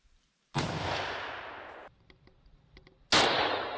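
6.5 Creedmoor scoped rifle firing: a shot about three-quarters of a second in, its echo cut off short, a few light clicks, then a louder shot a little past three seconds in that echoes away. The two bangs are most likely the same shot heard from two cameras.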